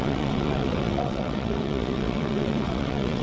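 Airbus A320neo-family airliner's twin jet engines running at taxi power as the jet rolls slowly in to its stand: a loud, steady rumble with a few faint steady tones over it.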